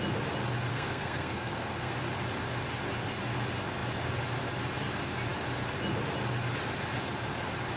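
Steady low motor drone under an even hiss, unchanging throughout.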